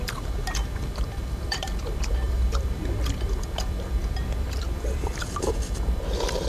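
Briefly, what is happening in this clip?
Eating noodle soup: chopsticks and spoons clicking against bowls in scattered short clicks, with a few brief liquid slurping sounds.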